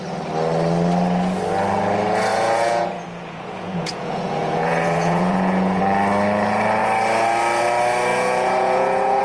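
2001 Ford Focus ZX3's 2.0-litre four-cylinder with aftermarket headers and exhaust, heard from inside the cabin, pulling up through the revs for about three seconds. It dips briefly with a click, as on a gear change, then pulls again at lower pitch for about five seconds before easing off near the end. The exhaust gives a loud, droney note.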